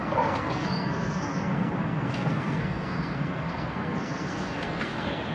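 A few short, high bird chirps over a steady outdoor hiss and low rumble.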